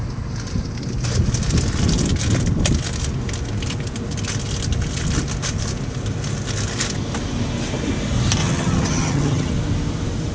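Steady low outdoor rumble, with scattered light clicks and plastic rustling as small hose-clamp parts are handled.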